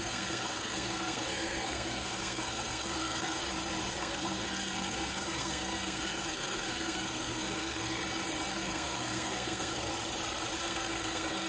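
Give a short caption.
Handheld electric core drill running steadily under load, its diamond core bit dry-grinding into granite, with compressed air from a blow gun hissing at the cut. The grinding noise holds even and unbroken.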